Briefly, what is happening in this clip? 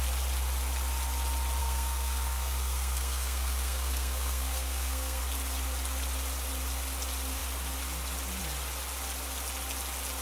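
Steady rain ambience over a deep, steady low drone, slowly getting quieter.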